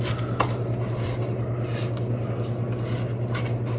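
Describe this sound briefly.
Chewing and crunching of a steak quesadilla and tortilla chips in short, scattered bursts with quiet gaps between them, over a steady low hum.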